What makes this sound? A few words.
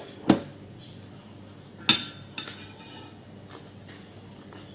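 spoon and bowl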